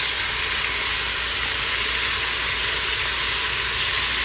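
Boneless, skinless chicken thighs searing in oil in an Instant Pot's stainless steel inner pot on the sauté setting: a steady sizzle.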